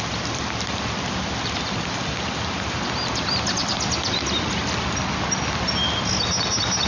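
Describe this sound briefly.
Outdoor ambience of steady light rain with scattered drips and a low rumble underneath.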